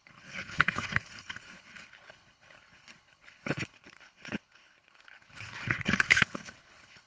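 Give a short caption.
Snowboard sliding down a groomed slope: a steady scraping hiss of the board on the snow.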